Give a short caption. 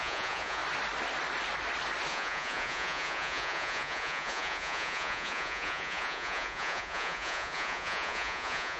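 A large audience applauding at length.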